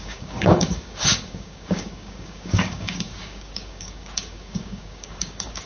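Two dogs, a Labrador puppy and a small white dog, playing tug of war with a rope toy on a hard floor: a sharp knock about half a second in, the loudest sound, a brief rustling hiss just after, another knock about two and a half seconds in, and scattered light clicks as they shift and pull.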